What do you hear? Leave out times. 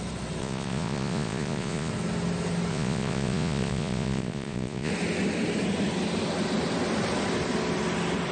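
Small motorcycles riding past on the road one after another, their engine notes rising and falling as each goes by.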